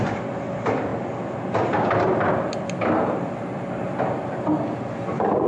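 Pool balls on a coin-operated bar table: a sharp click as the shot is struck, a knock about a second later, then clusters of knocking and clatter, the loudest near the end.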